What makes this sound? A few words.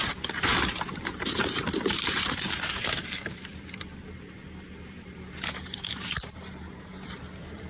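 takeout packaging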